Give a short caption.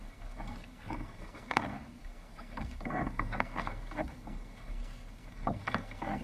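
Paddle strokes splashing into the water and water rushing along the hull of a narrow racing kayak under steady paddling, with a steady low rumble underneath.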